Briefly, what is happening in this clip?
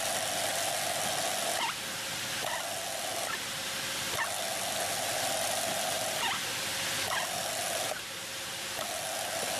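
Bench drill press running steadily while small zinc alloy handle parts are drilled one after another.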